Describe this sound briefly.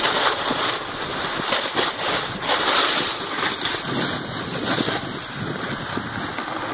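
Wind rushing and buffeting over the microphone during a fast ride down a snowy slope, mixed with the hiss of sliding over snow.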